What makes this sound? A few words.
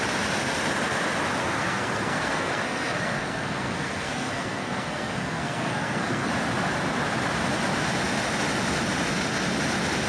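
ocean waves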